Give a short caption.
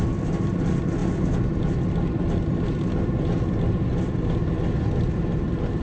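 Diesel locomotive running as it rolls along the track, a loud, steady, deep rumble.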